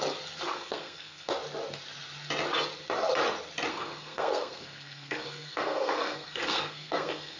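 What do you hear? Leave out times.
Onions, green chillies and ginger-garlic paste sizzling in oil in a metal kadai while a slotted steel spatula stirs and scrapes the pan.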